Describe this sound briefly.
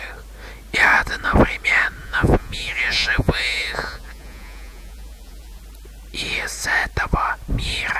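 A voice whispering in short phrases.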